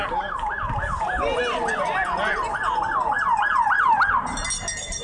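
Police car siren in yelp mode, a rapid rising-and-falling wail about three times a second that cuts off about four seconds in.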